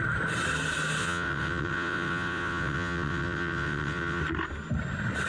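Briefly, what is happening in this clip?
A scuba diver breathing underwater through a regulator.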